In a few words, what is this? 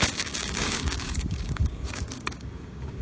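plastic bag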